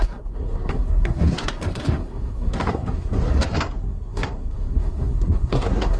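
Donkey hooves and people's footsteps scuffing and knocking irregularly on dry ground and brush, over a low steady rumble.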